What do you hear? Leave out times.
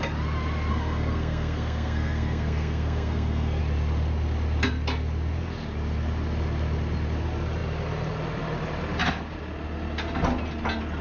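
Bobcat T595 compact track loader's diesel engine running under load while its pallet forks lift a broken concrete sidewalk slab.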